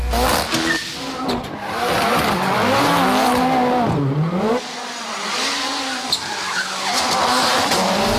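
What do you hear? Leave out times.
Ford Fiesta rally car's turbocharged engine revving hard up and down as the car drifts, with its tyres skidding and squealing.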